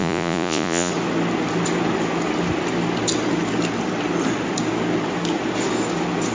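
Wet eating by hand: fingers squishing and mixing water-soaked rice (pakhala) on steel plates, along with chewing, heard as a string of short wet clicks and squelches over a steady low hum.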